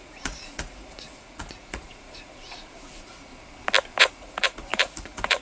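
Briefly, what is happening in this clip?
Typing on a smartphone's on-screen keyboard.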